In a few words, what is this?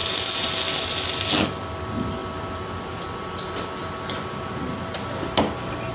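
hammer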